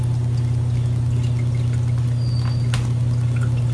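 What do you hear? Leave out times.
Small all-in-one reef aquarium running: the return pump hums steadily in a low tone, with faint water trickling and scattered drips from the filter chamber.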